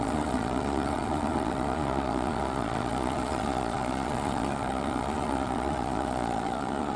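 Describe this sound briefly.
Engine of a homemade crawler-track paddy tiller running steadily while it tills a flooded rice field.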